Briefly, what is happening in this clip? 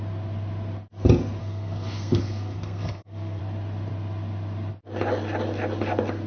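Batter being mixed in a stainless steel bowl.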